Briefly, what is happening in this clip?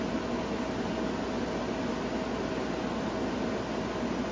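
Steady mechanical whir like a fan or air conditioner, with a constant low hum and a faint steady tone, unchanging throughout.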